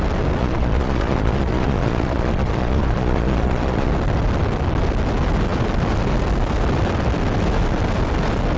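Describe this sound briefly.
A motorcycle riding at speed, its engine and road noise largely buried under loud, steady wind on the microphone.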